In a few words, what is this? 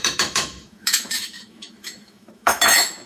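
wooden spoon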